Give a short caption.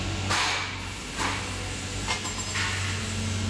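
Steel parts and toggle clamps on a metal welding jig handled by hand: a few separate metallic knocks and scrapes over a steady low hum.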